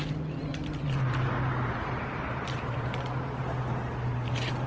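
Road traffic passing over a steady low mechanical hum, with a few short crisp rustles of a paper food bag being handled.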